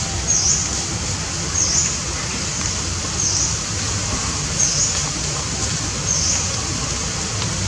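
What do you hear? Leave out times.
Outdoor woodland ambience.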